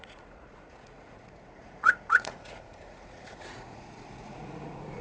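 Two quick, high rising whistle-like chirps about a third of a second apart, then the low hum of street traffic growing louder toward the end.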